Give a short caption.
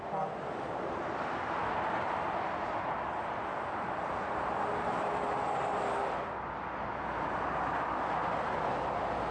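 Steady motorway traffic noise as lorries and cars pass at speed.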